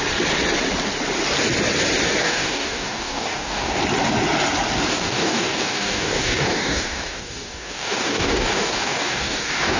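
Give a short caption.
Surf washing onto a beach, with wind buffeting the microphone.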